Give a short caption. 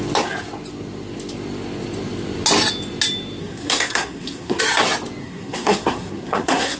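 Metal ladle clinking and scraping against an aluminium cooking pot and a metal bowl as chicken curry is spooned out, in irregular knocks and clinks over a steady low hum.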